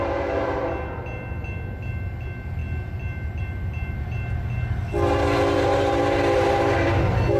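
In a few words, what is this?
train horn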